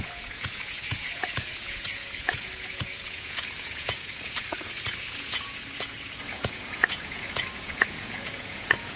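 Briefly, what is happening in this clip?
Kitchen knife slicing tomatoes on a wooden chopping board, its blade knocking sharply on the board.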